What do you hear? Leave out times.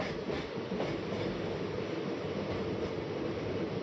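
Passenger train running on the line, heard from on board: a steady rumble of the coach with wheels clicking over rail joints.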